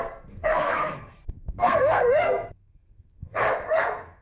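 A dog barking loudly in three drawn-out barks, each under a second long and about a second apart, the middle one wavering in pitch.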